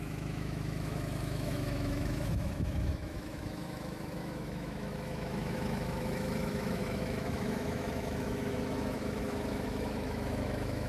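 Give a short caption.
Lawn mower engine running steadily while cutting grass.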